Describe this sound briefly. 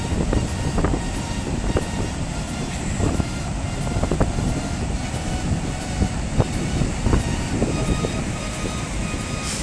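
Ocean surf breaking and washing over a flat rock shelf: a steady, rumbling wash of waves, heavy in the low end.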